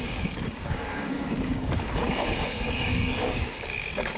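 E-bike rolling along a dirt trail: the tyres rumble and the bike rattles over the ground, with wind buffeting the microphone.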